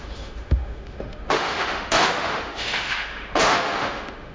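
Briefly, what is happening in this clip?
Pistol fired through a timed dynamic-shooting course.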